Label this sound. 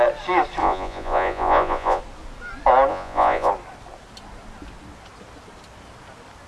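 speech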